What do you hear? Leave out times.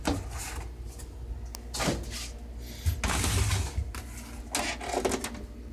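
Irregular handling noise.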